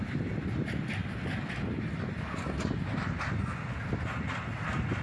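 Freight train of open-top gondola wagons rolling past: a steady low rumble of wheels on the rails, with repeated short clattering clicks.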